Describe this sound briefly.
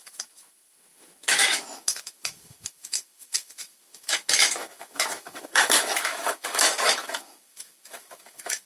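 Small plastic doll and clip-on dress being handled: bursts of rustling and clicking as the MagiClip dress is taken off and the next one opened.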